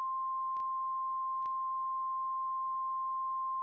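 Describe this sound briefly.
Line-up reference tone accompanying SMPTE colour bars at the head of a videotape.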